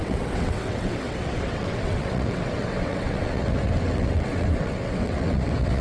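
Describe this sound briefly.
Sea waves washing in over and between boulders on a rocky shore, swelling and easing in surges, with wind buffeting the microphone.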